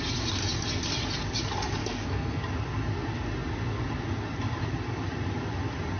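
Beaten eggs sizzling in a hot frying pan on a gas stove as they are stirred with a silicone spatula. The bright crackle eases about two seconds in, over a steady low hum.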